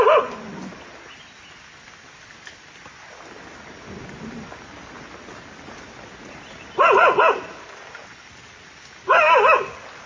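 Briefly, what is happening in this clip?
A dog barking.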